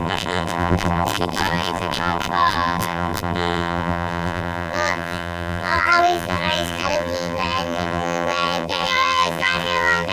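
A child's high voice talking and singing in several bursts, over steady engine and road noise inside the cab of a moving lorry.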